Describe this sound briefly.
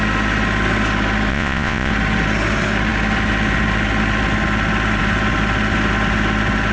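Kubota L3901 compact tractor's three-cylinder diesel engine running steadily, heard from the operator's seat.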